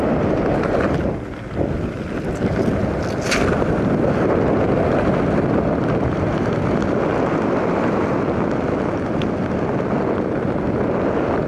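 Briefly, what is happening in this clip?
Helicopter in flight heard from aboard: a loud, steady rush of engine and rotor noise mixed with wind buffeting the microphone.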